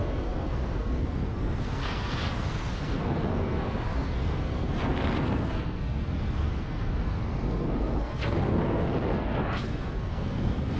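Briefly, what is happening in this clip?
Freefall wind blasting across a skydiver's camera microphone.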